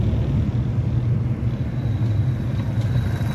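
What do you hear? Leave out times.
Car being driven, heard from inside the cabin: a steady low engine and road rumble.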